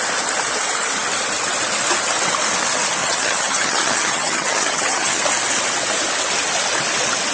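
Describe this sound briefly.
Shallow, rocky creek flowing over stones: a steady rush of running water.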